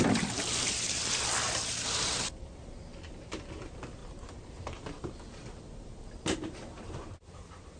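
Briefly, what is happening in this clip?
Dog chewing and pawing a plastic frisbee on wooden deck boards: scattered clicks, taps and scrapes of plastic on wood.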